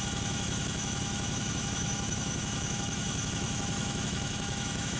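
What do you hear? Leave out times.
Inside the cabin of a Boeing CH-47 Chinook twin-engine, tandem-rotor helicopter in steady flight: a loud, constant rumble with several steady high whining tones above it.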